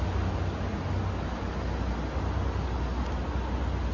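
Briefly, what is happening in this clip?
City street traffic noise: a steady low rumble of passing cars and vans.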